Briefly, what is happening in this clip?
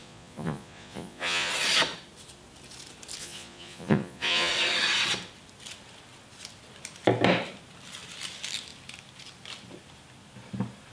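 Homemade Japanese plane (kanna) taking shavings off wooden boards, among them white oak.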